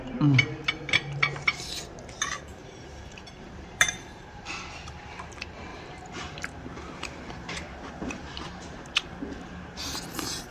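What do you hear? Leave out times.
Metal fork clinking and scraping against a ceramic bowl as food is scooped up, with chewing sounds between the clinks.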